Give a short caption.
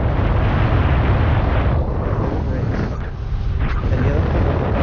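Wind buffeting the microphone of a camera riding on a moving electric unicycle: a loud, steady low rumble of rushing air that eases briefly a few times.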